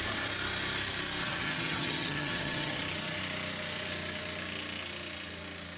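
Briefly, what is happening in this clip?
A Mamod toy steam traction engine's single-cylinder oscillating steam engine running fast on live steam, with a steady hiss and a rapid mechanical chatter.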